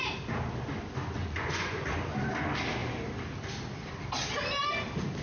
Jardin de l'observatoire, Av. Camille Flammarion, Toulouse, France - child playing in the park
child, playing, park, run, creaming, parent, tal
Captation ; Zoom h4n